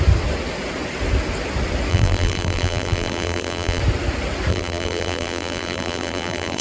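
Wind buffeting the microphone in uneven low gusts over a steady rushing hiss, strongest at the start. About six and a half seconds in comes one brief, sharp, high-pitched sound.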